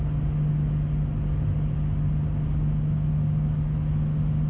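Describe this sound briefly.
BMW 330Ci's straight-six engine pulling at speed, heard from inside the cabin over road and wind noise.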